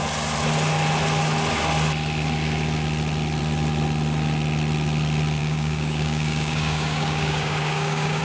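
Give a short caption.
Berti E-Trail remote-controlled tracked flail mulcher running at a steady pitch, its engine and mulcher rotor making a constant drone.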